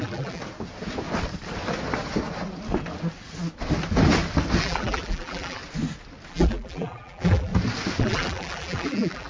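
Cardboard box scraping and rustling as it is turned over and lifted off a boat seat, with plastic wrapping crinkling and a few sharp knocks about six and a half and seven and a half seconds in.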